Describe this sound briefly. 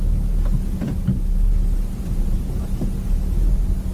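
Car engine running at low speed, heard from inside the cabin, with a steady low rumble.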